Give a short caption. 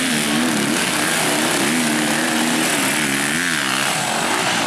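Several enduro dirtbike engines revving hard and unevenly while struggling for grip on a muddy climb. The pitch wavers up and down.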